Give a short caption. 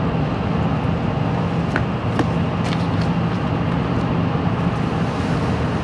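Steady running noise of an N700 series Shinkansen at speed, heard inside a motor car with its traction motors underneath. A low hum runs under it.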